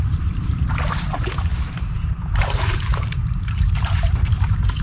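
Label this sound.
wading splashes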